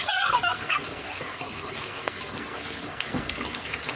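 Water running steadily in a bathtub, splashing around a puppy's feet. In about the first second there is a louder, short, high wavering sound over the water.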